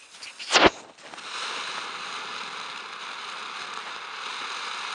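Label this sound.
firework fountain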